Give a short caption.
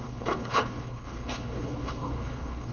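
A few short clicks and knocks as a push mower's engine stop cable and bail lever are worked by hand at the handle.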